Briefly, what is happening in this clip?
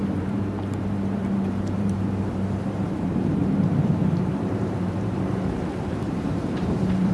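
Outboard motor of a small skiff running steadily at cruising speed as the boat heads toward the listener.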